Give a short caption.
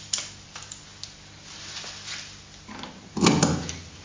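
Small metal clinks and knocks of a steel socket, nuts and threaded rod being handled on a wooden board.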